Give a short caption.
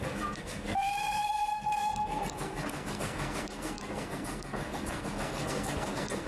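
A train running along the line, heard from inside a carriage at an open window: a steady rumble with the clickety-clack of wheels over rail joints.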